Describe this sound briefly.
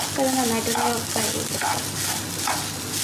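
A spatula stirring and scraping washed basmati rice as it fries in butter and oil in a non-stick pan.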